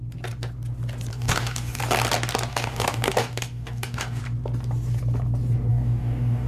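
Plastic wrapping on a new iPhone Xs Max box being torn off and crinkled by hand: a dense run of crackling and rustling for about the first half, then sparser rustles.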